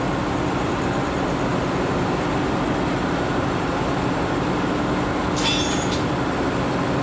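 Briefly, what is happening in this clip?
Diesel locomotives idling at a station platform: a loud, steady low engine drone.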